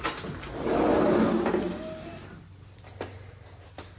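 Sliding glass patio door rolling open along its track: a rumble that swells and fades over about a second and a half, with a click near the start and another about three seconds in.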